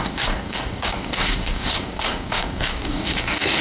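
A tarot deck being shuffled by hand: a faint, quick run of soft card clicks and flicks, several a second.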